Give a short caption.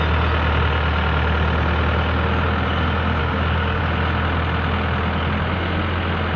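Wheel excavator's diesel engine running steadily with a low hum.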